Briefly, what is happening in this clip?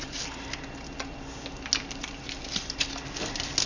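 Light, scattered clicks and taps of a bamboo sushi mat and food being handled for rolling, over a faint steady hum.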